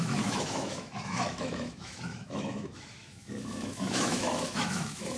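A big cat roaring and snarling in two long, rough bouts, the second starting about three and a half seconds in.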